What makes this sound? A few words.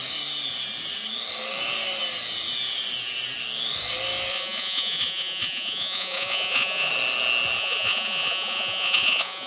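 tungsten grinder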